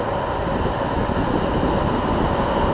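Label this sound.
wind noise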